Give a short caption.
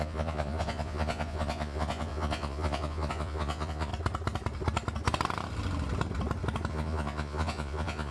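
Harley-Davidson Night Train's Evolution V-twin idling steadily through its chrome dual exhaust.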